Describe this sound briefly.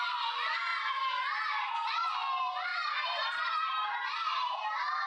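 A group of young children shouting and cheering at once, many high voices overlapping without a break.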